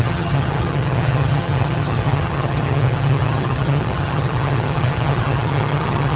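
Steady low rumble of an idling vehicle engine, with street noise.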